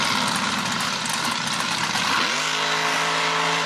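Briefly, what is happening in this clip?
The 2600-horsepower 'Big Guns' mega mud truck's engine revving hard, its pitch surging up and down over and over as the truck churns through a mud pit, with the rush of tires throwing mud and water.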